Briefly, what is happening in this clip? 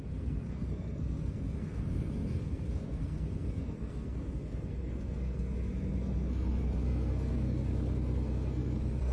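Semi truck's engine heard from inside the cab.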